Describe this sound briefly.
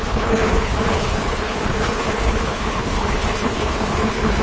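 A colony of honeybees buzzing on the hive frames.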